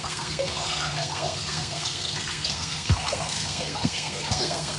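Running water splashing steadily in a small tiled bath, with a few soft low plops.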